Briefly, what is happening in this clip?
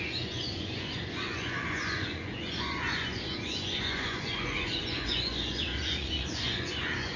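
A dense chorus of many birds in the trees, chirping and twittering at once with no break, over a steady low hum.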